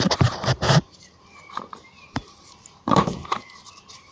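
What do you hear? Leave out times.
Crinkling and scraping of gloved hands peeling the electrolyte-soaked paper separator off an alkaline AA battery's core.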